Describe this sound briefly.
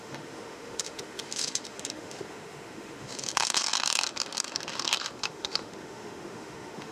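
Short crunching and scraping clicks over a steady low wash.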